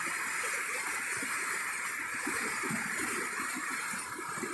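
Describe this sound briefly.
Muddy floodwater rushing down a normally dry desert wash during a monsoon flash flood.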